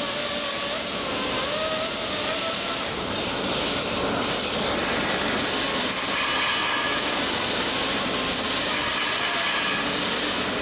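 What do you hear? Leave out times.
Pneumatic die grinder with a small abrasive wheel running against bronze: a steady air hiss under a whine that wavers up and down in pitch as the tool is pressed and eased on the metal.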